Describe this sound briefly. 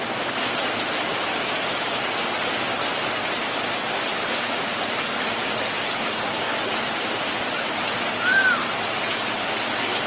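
Steady rain falling on a wet street, an even hiss throughout.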